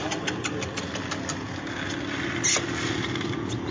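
A steady motor hum that grows a little louder about two seconds in, with scattered sharp clicks and taps and one louder rustle near the middle.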